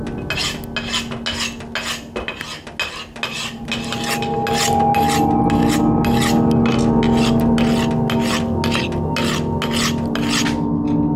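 A steel knife blade drawn again and again along a honing steel, quick scraping strokes about two to three a second that stop suddenly near the end. A low sustained drone runs underneath.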